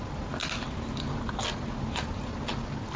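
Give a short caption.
A person eating close to the microphone: crisp crunching bites and chewing of crunchy food, in clusters of sharp crunches with quieter stretches of chewing between.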